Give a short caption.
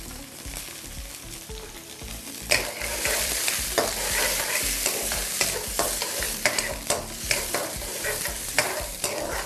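Onions and green beans sizzling in hot oil in a wok, stirred with a spatula that scrapes and taps against the pan.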